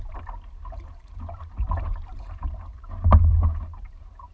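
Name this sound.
kayak paddle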